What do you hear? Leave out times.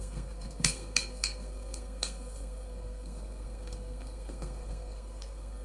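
Scattered small clicks and taps of a screwdriver and hard plastic parts as a Bluetooth headphone ear cup is taken apart, coming in short clusters, over a faint steady hum.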